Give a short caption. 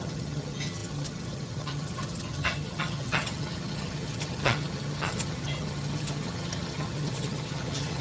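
Braised fish sizzling steadily in a pot as the sauce cooks down.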